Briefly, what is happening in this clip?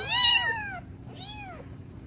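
Kittens meowing, about six high calls that rise and fall in pitch.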